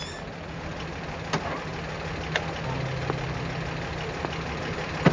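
Vintage car engine idling with a steady low hum, with two sharp clicks as a car door is opened and a heavier thump near the end as it is shut.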